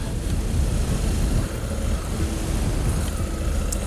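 Honda Africa Twin's parallel-twin engine running steadily at low revs as the motorcycle is ridden gently off-road, under a low rumble of wind.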